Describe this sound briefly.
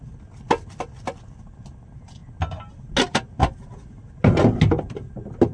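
Scattered knocks, clicks and clinks of kitchen things being handled while making tea.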